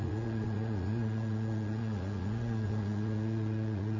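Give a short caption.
Kubota ZD1211 zero-turn mower's three-cylinder diesel engine running at a steady speed while its deck blades cut through thick, waist-high grass and weeds.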